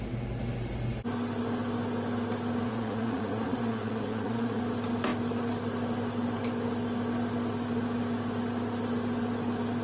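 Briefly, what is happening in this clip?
A steady machine hum, a low drone with a higher tone above it, from a running kitchen appliance or fan motor. A few light clinks sound over it as the ladle and funnel touch the glass canning jars while hot jam is poured in.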